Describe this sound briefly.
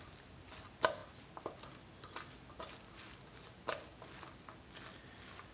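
Coleslaw being stirred with a spoon in a stainless steel bowl: faint, irregular wet squishes and light clicks as the dressed shredded cabbage is turned over.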